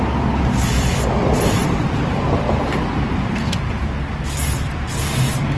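Aerosol can of WD-40 silicone dry-lube spray hissing through its straw nozzle in four short bursts, two quick pairs, as lubricant is sprayed into a stiff slide-out bed rail.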